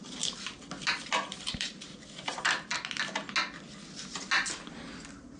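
Scattered light clicks and clinks of gloved hands handling metal parts and hand tools, the loudest a little after four seconds in.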